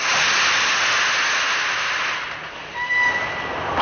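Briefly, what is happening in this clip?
Old wooden-bodied Paris Métro train at a platform.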